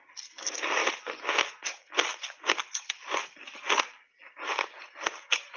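Close-miked chewing of a mouthful of dry, crunchy block ice: a rapid run of sharp crunches, about three a second, with a short break about four seconds in.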